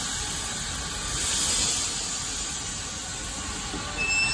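Small steam tank locomotive venting steam in a steady hiss that swells about a second in. A brief high-pitched tone sounds near the end.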